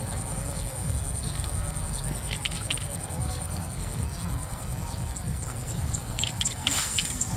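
Outdoor ambience: a steady high-pitched buzz over a low rumble, with scattered faint chirps and ticks, and a run of quick faint pulses near the end.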